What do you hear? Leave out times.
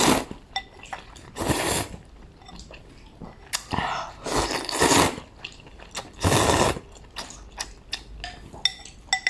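A person slurping rice noodles from a bowl.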